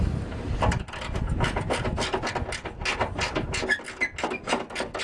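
Ratchet socket wrench on a long extension clicking rapidly as the front panel's fixing nuts are tightened up.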